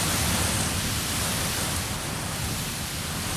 Bauhausplatz, Ziebigk, Dessau-Roßlau, Deutschland - Gewitter am Bauhausplatz | thunderstorm at bauhausplatz
Prasselnder Regen auf einer Balkonüberdachung, der Wind peitsch Regen gegen Gebäude und Bäume, ein großer Birnbaum biegt sich im Wind, Donner |
pattering rain on an balcony canopy, storm blows rain against houses and trees, a big bear bends in the wind, growling thunder